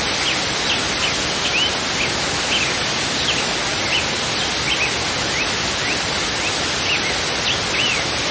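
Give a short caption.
Steady rush of a waterfall pouring into a pool, with many short, high bird chirps scattered over it.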